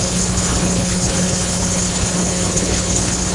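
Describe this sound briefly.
Steady electrical mains hum with a faint hiss underneath, unchanging, with no other sound.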